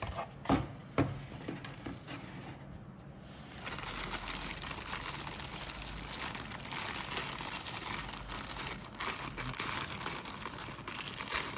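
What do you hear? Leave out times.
Paper and packaging rustling and crinkling as a model kit's folded instruction sheet is handled.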